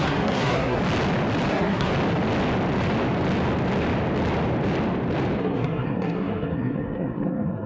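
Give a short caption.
Implosion of a nine-story post-tensioned concrete parking garage.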